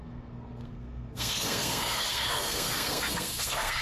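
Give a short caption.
Three bursts of hissing spray from a hand-held nozzle worked around an open rooftop RV air-conditioner.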